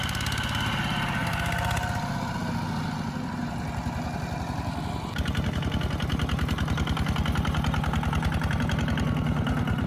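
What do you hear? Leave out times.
Single-cylinder diesel engine of a two-wheel walking tractor, running steadily while it pulls a trailer loaded with rice sacks. The engine speed shifts several times.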